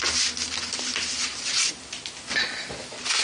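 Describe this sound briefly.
Stiff cardstock pages and flaps of a handmade album being handled and folded open, giving a scatter of light, irregular paper rustles and taps over a faint steady hum.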